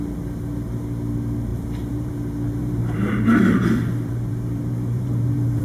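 Steady low hum of room equipment, with a brief louder noise about three seconds in.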